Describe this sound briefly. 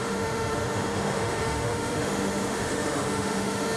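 HOMAG BAZ 32 CNC machining centre machining a wood panel: a steady machine noise with a constant whine.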